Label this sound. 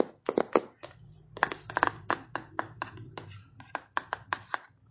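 tapping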